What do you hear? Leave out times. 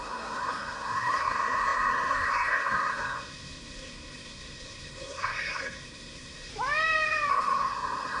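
Domestic tabby cats yowling at each other in an aggressive standoff. A long, drawn-out yowl rises sharply.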